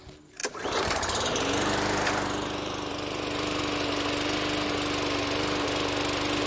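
Walk-behind lawn mower engine pull-started from cold: it catches about a second in, climbs quickly in pitch and settles into a steady, even run.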